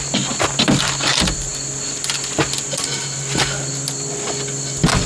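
A cut strip of Hardie board fiber-cement siding tapping and scraping lightly against the wall and trim as it is set into place, with a louder knock near the end. Crickets chirp steadily in the background.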